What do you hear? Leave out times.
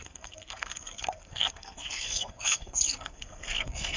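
Starlings bathing in a shallow stone birdbath: irregular splashing and wing-flapping in the water close to the microphone.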